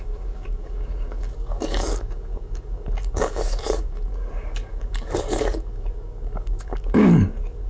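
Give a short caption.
A person chewing and biting black rye bread and borscht, with wet mouth clicks and several short noisy eating sounds.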